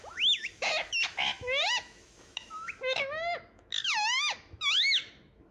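Indian ringneck parakeet giving a rapid series of about eight loud, high-pitched calls, each sliding up and down in pitch, stopping shortly before the end.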